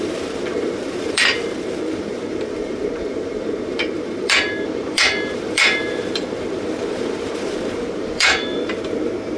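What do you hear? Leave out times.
Hammer blows on a hot-cut chisel held against a red-hot iron blade on a swage block, splitting the edge to take the steel core.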